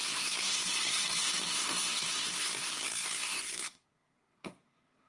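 Two HiKOKI 36V cordless impact drivers (WH36DC and WH36DB) hammering together as they drive 100 mm, 14-gauge galvanized batten screws into timber. The hammering cuts off suddenly about three and a half seconds in as the screws seat, and a single sharp click follows about a second later.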